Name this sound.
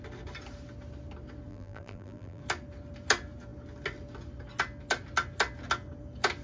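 chop saw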